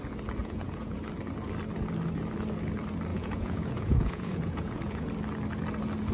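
Light rain pattering on an umbrella over a steady low hum, with one short low thump about three and a half seconds in.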